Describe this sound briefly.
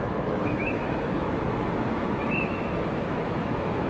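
Steady machinery noise from a Sumitomo CT-15000 crawler crane slewing its upper body.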